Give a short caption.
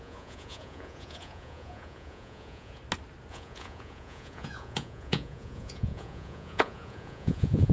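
Butchering a pig carcass with a knife: quiet cutting and handling of the meat, broken by a few sharp single knocks on a wooden chopping block.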